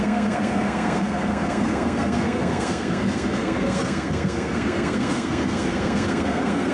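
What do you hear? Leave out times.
Freight train passing close by.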